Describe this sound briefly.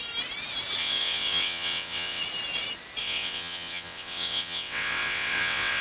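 A handheld power tool's abrasive wheel grinding into metal and throwing sparks. The motor's whine wavers in pitch as the load changes.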